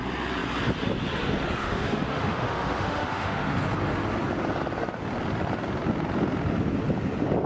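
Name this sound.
car engine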